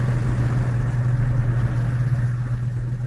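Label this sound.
electrical hum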